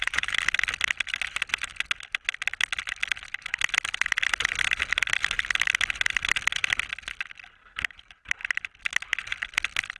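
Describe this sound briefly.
Onboard sound of a Traxxas RC car driving through snow: the motor and drivetrain whine with a rough, choppy edge that rises and falls with the throttle.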